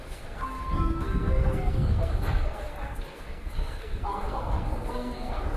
Dongchang Road station, Shanghai - Walking in the subway station
Walking in the subway station, Subway station broadcast messages, Walking in underground passage, Binaural recording, Zoom H6+ Soundman OKM II
Pudong, Shanghai, China, 21 November 2013